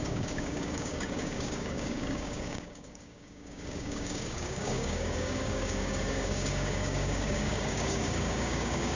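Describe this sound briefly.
Inside a Scania OmniCity city bus under way: the Scania DC9 Euro 2 diesel engine and ZF 4HP 502 automatic gearbox running, with a steady low hum and whining tones. The whine falls slowly as the bus slows down.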